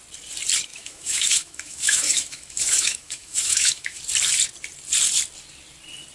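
A hand rubbing and squeezing soaked rice and split lentils in a bowl of water: about eight wet, gritty swishes, roughly one every half second to second, stopping about five and a half seconds in.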